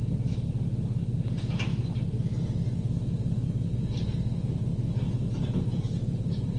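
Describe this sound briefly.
Steady low rumble of a Mercedes-Benz garbage truck's engine driving its Faun Rotopress body while bins are lifted and tipped, heard from inside a car, with faint clanks and short high squeaks.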